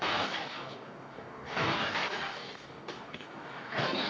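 A sledgehammer smashing the glass screen of an old tube television: two heavy blows about a second and a half apart, each followed by a spray of shattering glass, then a lighter knock near the end.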